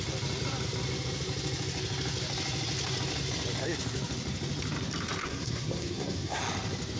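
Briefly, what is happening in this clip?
Zündapp KS 750 sidecar motorcycle's flat-twin boxer engine idling steadily.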